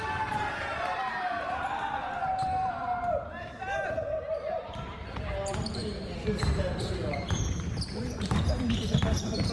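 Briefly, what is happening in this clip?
Basketball bouncing on a wooden gym floor in play.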